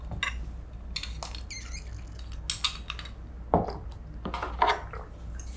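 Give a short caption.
Tableware being handled: a glass bowl, glass and bottle set down on a wooden tray, and a metal spoon clinking against the glass bowl as the oatmeal is stirred. The sound is a string of separate light knocks and clinks.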